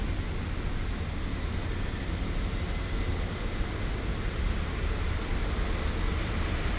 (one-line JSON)
{"title": "Xiping Rd., Douliu City - The train passes by", "date": "2017-03-03 18:21:00", "description": "The train passes by, Traffic sound", "latitude": "23.71", "longitude": "120.54", "altitude": "52", "timezone": "Asia/Taipei"}